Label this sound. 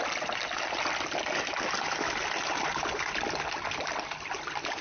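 fish splashing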